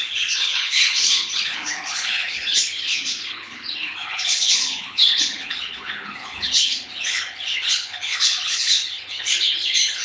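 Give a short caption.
Cockatiels squawking and chirping, a near-continuous stream of short, shrill calls with hardly a pause.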